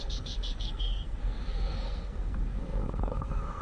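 A quick run of about six light, rapid clicks in the first second, keys pressed in succession to page through presentation slides. Then faint room tone and a short hesitant 'uh' near the end.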